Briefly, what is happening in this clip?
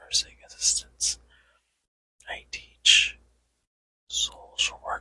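A man whispering close to the microphone in short phrases, with sharp hissing sibilants and silent pauses between them.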